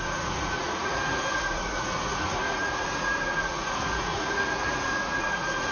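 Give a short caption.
Floor edger sander running steadily with a high-pitched motor whine while sanding down the seams, filler and staple lines of a plywood subfloor.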